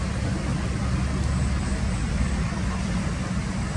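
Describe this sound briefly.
Steady outdoor background noise: a constant low rumble with a hiss above it, and no distinct events.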